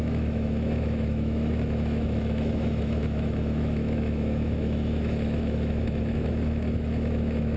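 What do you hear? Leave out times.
2013 Can-Am ATV engine running at trail speed, mostly steady.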